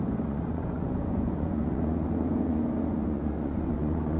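A steady low engine hum, even in pitch and level, with no bangs heard.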